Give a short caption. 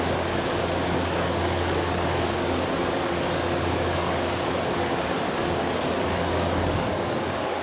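Railway station platform ambience.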